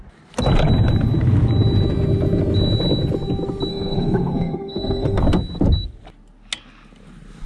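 A car's electric window motor running for about five seconds with a steady whine, then a thump as it stops, and a short click a moment later.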